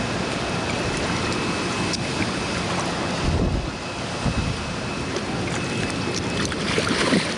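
Steady rush of river water with some wind on the microphone; a salmon thrashing in a landing net throws up loud splashes near the end.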